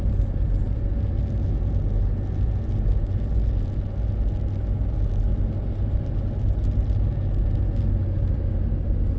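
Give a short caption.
Car's engine and tyre noise on the road, heard from inside the cabin while driving: a steady low rumble.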